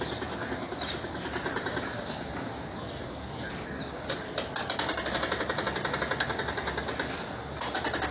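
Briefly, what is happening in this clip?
Squirrel chattering.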